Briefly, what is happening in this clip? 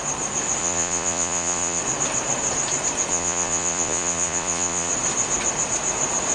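Cricket chirping in a steady, high, unbroken trill.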